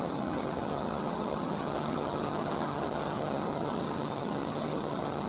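Steady rushing jet noise from a taxiing Boeing 787's engines at low taxi power, mixed with wind buffeting the microphone.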